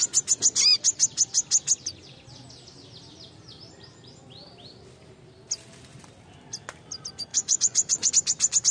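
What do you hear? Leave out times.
Male brown-throated sunbird (kolibri kelapa) singing.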